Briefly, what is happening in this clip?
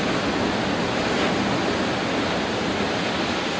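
Atlantic surf breaking along a sandy beach, heard from above as a steady rushing wash that slowly swells and eases.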